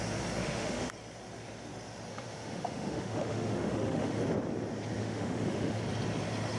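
Steady low hum of an idling diesel truck engine under the general noise of an outdoor truck show. A sharp click about half a second in is followed by the deepest rumble dropping away, and the noise then builds back up.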